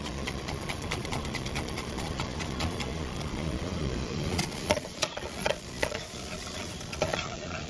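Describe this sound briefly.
Coil-spring egg whisk beating eggs in a steel mug, a quick clicking and rattling against the metal.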